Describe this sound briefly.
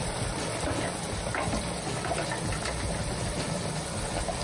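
Turnip curry simmering in a pan over a gas burner, with a steady rumbling hiss throughout.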